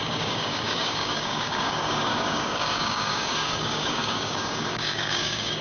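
Electric meat band saw running, its blade cutting through a meat carcass, heard as a steady mechanical noise that gets a little brighter about two and a half seconds in.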